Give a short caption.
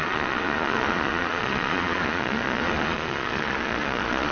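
Road traffic and passing emergency-vehicle engines on a city street.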